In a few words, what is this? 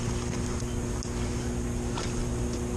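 fishing tackle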